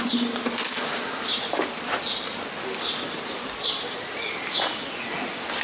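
A few light clicks and taps on a ThinkPad T450 laptop's keyboard and case as it is switched on after a RAM upgrade, the sharpest just before the end. In the background a short high chirp repeats about once a second.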